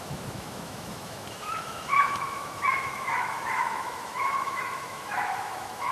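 Deer-drive hunting hounds barking and baying, a string of about eight drawn-out calls that starts about one and a half seconds in.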